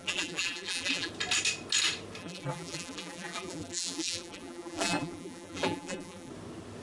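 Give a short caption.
Scattered clicks and knocks of a long rail being handled and fitted.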